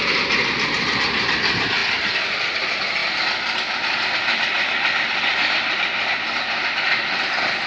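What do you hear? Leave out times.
Amphibious pontoon excavator's diesel engine and tracks running steadily as it moves along the river.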